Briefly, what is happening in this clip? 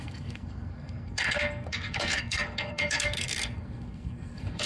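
Hand ratchet with a 14 mm deep-well socket clicking in repeated short bursts of rapid clicks, snugging up the nuts on an exhaust manifold catalytic converter.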